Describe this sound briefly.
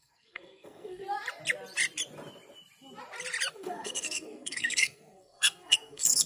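Asian glossy starling calling.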